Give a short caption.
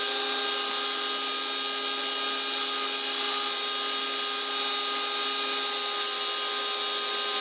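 Rotary-tool spindle of a homemade CNC router running at high speed while its small bit engraves a pattern into a wooden board: a steady whine, its pitch dipping slightly now and then as the cut goes on.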